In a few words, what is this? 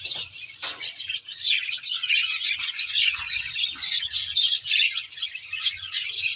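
lovebird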